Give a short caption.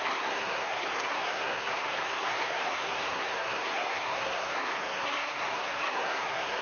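Shallow river current flowing, a steady, even rush of water.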